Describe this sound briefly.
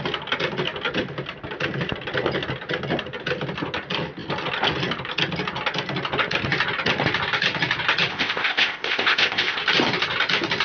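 Wire stitching machine stapling notebook spines.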